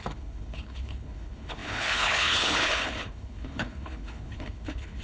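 A paper CD booklet rubbing and sliding for about a second and a half in the middle, with a few light clicks of a plastic CD jewel case being handled before and after.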